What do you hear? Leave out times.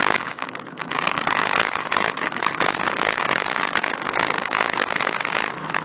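Mountain bike rolling along a dry dirt trail: knobby tyres crunching over dirt and small stones and the bike rattling, a steady dense clatter of small clicks.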